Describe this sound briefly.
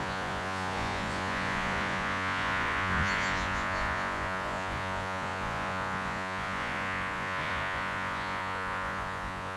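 Distant road traffic.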